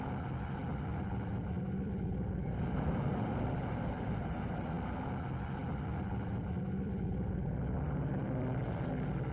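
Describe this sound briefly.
Propeller-driven aircraft engines running steadily on an aircraft carrier's flight deck, heard on an old film soundtrack that sounds muffled.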